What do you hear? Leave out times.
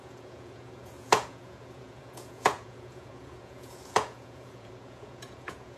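Kitchen knife slicing garlic cloves lengthwise on a cutting board.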